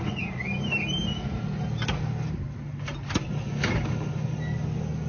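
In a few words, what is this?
garbage truck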